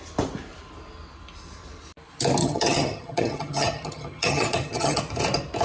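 A Delta PosiTemp shower cartridge and its retaining nut being worked onto a brass valve body by hand. After about two seconds of quiet, a run of short, irregular rubbing and scraping strokes begins as the parts are seated and threaded on.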